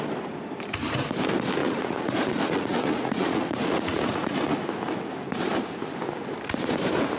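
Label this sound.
fireworks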